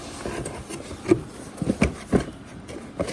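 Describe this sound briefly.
Cardboard packaging being handled: box flaps pushed aside and a boxed set of brake pads lifted out of a shipping box. The sound is a series of short knocks, scrapes and rustles at irregular intervals, a few of them sharper thumps.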